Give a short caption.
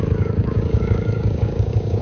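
Small motorcycle engine running steadily under way, its quick, even firing pulses low in pitch.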